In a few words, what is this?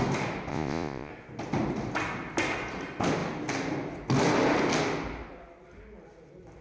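shield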